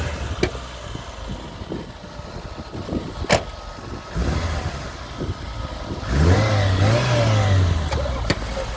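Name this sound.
car engine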